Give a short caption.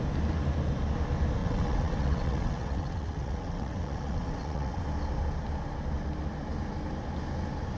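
Excavator's diesel engine running steadily with a low drone.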